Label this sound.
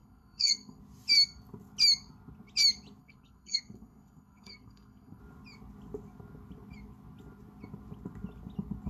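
quail chick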